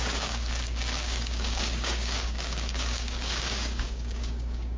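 A clear plastic bag crinkling as a shirt is pulled out of it, in repeated bursts that die down after about four seconds. A low steady hum runs underneath.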